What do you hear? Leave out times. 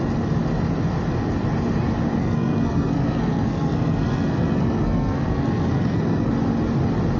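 Steady engine and airflow noise inside the cabin of an Airbus A319 in its climb after takeoff, with a steady low hum running through it.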